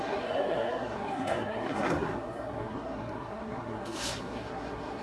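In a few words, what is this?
train doors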